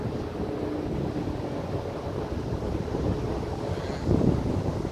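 Wind buffeting the camera's microphone as a low, rough rumble over faint city background noise and a steady low hum, with a stronger gust about four seconds in.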